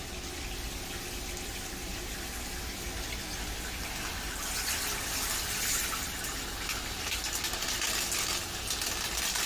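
Tap water running into a bathtub, a steady rush. From about halfway there is crackly rustling as bath powder is shaken from a paper packet into the water.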